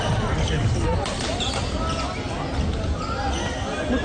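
Reverberant badminton-hall ambience: a background of many voices talking, with occasional sharp knocks from play on the courts, the loudest a little over a second in.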